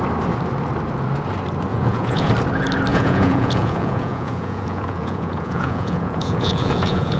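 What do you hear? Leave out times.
SEAT León FR engine and road noise heard from inside the cabin on a track lap.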